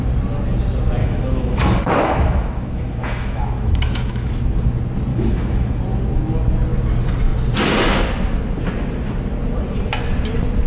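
Two shots from a youth recurve bow: about one and a half seconds in, the released string gives a sharp snap, followed a quarter second later by a second snap from the arrow striking the target; another shot lands with a sharp snap about seven and a half seconds in.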